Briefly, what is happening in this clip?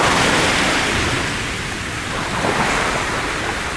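Small ocean waves breaking and washing up the beach. The surf rises and falls.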